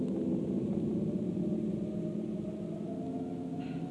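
Sustained low drone of several steady tones from the film's soundtrack, starting abruptly and holding steady, with a short hiss near the end.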